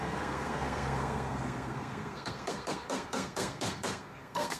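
Hammer tapping a screwdriver seated in the seized screw that holds a Kawasaki KDX200SR's power valve (KIPS) mechanism, to shock the screw loose. It gives a quick run of about eight sharp metal taps, roughly four a second, then after a short pause two more close together.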